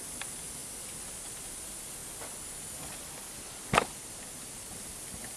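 Steady, faint, high-pitched hiss, with one sharp knock about three and a half seconds in and a few small ticks.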